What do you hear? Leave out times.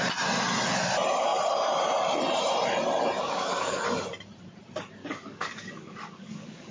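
Gas torch flame hissing steadily as it heats a radiator's tank seam.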